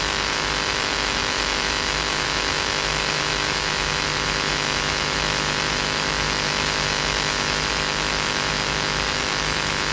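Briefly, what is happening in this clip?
Steady electrical hum and hiss with no other sound: mains hum with many steady tones over an even hiss, the noise floor of an old video recording.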